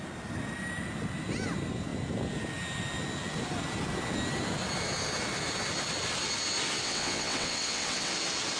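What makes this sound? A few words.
jet airliner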